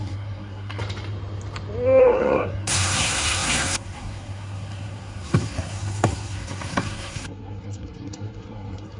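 Kitchen sounds over a low steady hum: a wooden spatula scraping oil around a non-stick frying pan, a brief warbling tone, then a tap running hard onto sliced mushrooms in a mesh strainer for about a second before cutting off suddenly. Light clicks and scrapes follow as avocado is scooped into a bowl.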